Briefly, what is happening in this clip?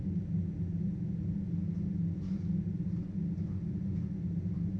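A low, steady rumbling drone, with a few faint clicks over it.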